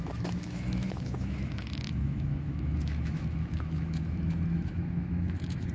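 A low, steady engine hum, with faint scattered clicks of loose gravel.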